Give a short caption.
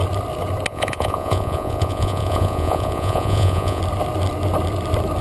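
Mountain bike descending a dirt and gravel track, heard from an action camera mounted on the rider or bike: a steady rush of wind and tyre rumble on gravel, with a few sharp knocks from the bike over bumps.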